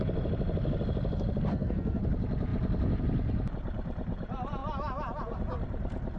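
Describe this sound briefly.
Fishing boat's engine running steadily.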